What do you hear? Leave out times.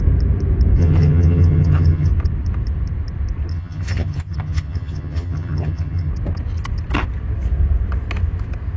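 Inside a car.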